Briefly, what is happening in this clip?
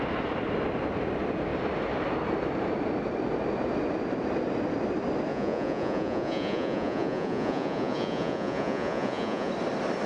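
R32 subway train pulling into an underground station.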